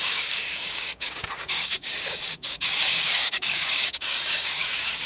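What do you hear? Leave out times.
Aerosol silicone spray hissing in long bursts.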